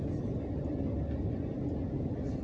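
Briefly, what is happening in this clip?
Steady low engine and road rumble heard from inside a car's cabin as it drives slowly.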